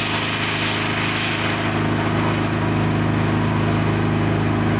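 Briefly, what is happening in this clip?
Firewood processor's power unit running steadily with an even engine-like hum.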